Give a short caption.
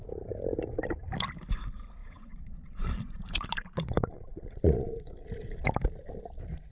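Water sloshing and gurgling over a low rumble.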